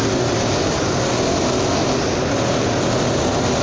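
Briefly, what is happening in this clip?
Crate late model race cars' V8 engines running at racing speed on a dirt track, a loud, unbroken engine noise whose note wavers up and down.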